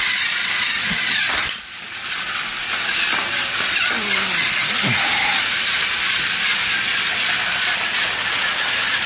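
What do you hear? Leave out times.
Battery-powered toy train running around plastic track: a steady high whirring rattle from its small motor and wheels.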